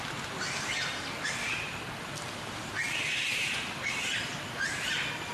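Infant macaque giving a string of short, high squeaky calls, a little over one a second, growing louder from about three seconds in: the calling of a baby left on its own.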